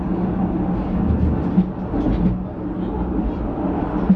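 Penang Hill Railway funicular car running on its rails, heard from inside the car: a steady hum with rattling wheel noise, and a sharp clack about two seconds in and another near the end.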